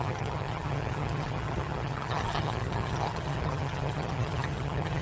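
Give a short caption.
Doberman wading in shallow creek water, its legs splashing and churning the water in small, irregular splashes. A steady low rumble of wind on the microphone runs underneath.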